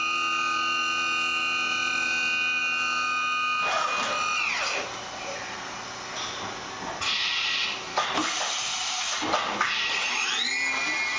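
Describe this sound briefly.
Makino S33 machining center's spindle whining at speed.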